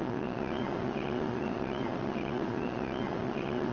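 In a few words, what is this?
animal call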